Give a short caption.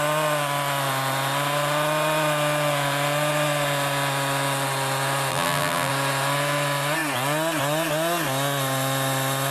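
Large two-stroke chainsaw cutting rain tree wood.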